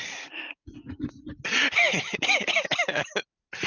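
A person laughing: a sharp breath, then a run of short high-pitched laughs, several a second, that rise and fall in pitch.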